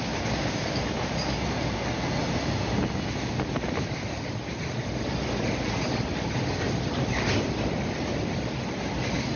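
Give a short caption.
Freight train hauled by a WAG9HC electric locomotive passing close by: a loud, steady rumble and clatter of its wheels and wagons on the rails.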